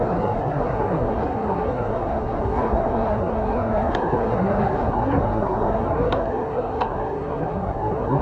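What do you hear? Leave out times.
Steady rush of wind over the microphone of a camera mounted on a hang glider in flight, with a few faint ticks.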